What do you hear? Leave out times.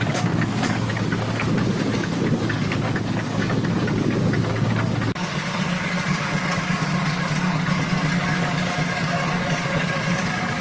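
1924 Foden C Type steam wagon's engine running as the wagon drives along, a steady mechanical beat with knocking and clatter.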